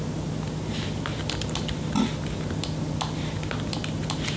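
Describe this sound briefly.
Typing on a laptop keyboard.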